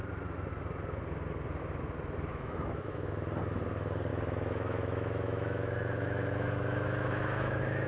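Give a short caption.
Kawasaki ER-5's parallel-twin engine running steadily under way, with road and wind rush.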